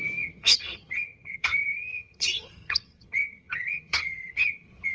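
Budgerigar whistling short held notes at nearly the same pitch, broken by sharp chirps and clicks about once a second.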